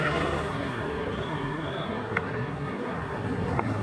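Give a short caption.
City street traffic: an auto-rickshaw and motorbikes running close by, a steady low rumble with a few short faint high sounds through it.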